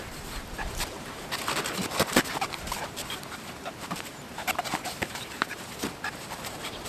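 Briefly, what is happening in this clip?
Camping gear being packed: rustling and flapping of nylon tent and stuff-sack fabric, with scattered knocks and the crunch of dry leaf litter underfoot.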